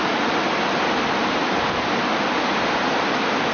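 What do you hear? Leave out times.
Rushing water of a mountain torrent.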